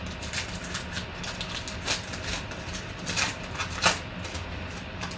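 Foil wrapper of a trading-card pack crinkling and tearing as it is pulled open by hand, in irregular crackles, the louder ones in the middle of the stretch.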